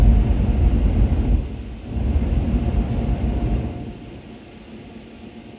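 Car wash air dryers blowing on the car, heard from inside the cabin: a loud low rushing in two surges that dies down about three and a half seconds in.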